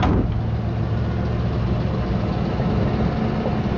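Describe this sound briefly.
Truck engine running steadily while pulling on a line, broken by a few sharp knocks.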